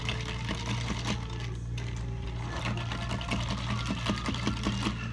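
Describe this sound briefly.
Ice cubes clinking and rattling rapidly against a plastic cup as an iced chocolate latte is stirred with a straw.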